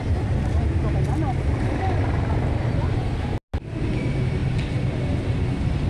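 Busy street noise: a steady low traffic rumble with passers-by's voices over it. The sound cuts out for a split second a little past halfway.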